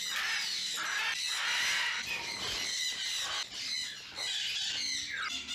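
A flock of parrots, mostly sun conures, screeching loudly, many shrill calls overlapping without a break.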